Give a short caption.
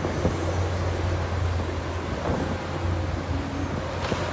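Cat hydraulic mining excavator's diesel engine running steadily with a low drone as it digs rock and loads a dump truck. A few short knocks of rock and steel come through over it.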